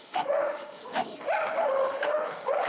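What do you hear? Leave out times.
Several dogs whining and yipping, with short high calls overlapping one another throughout and a few sharp clicks among them.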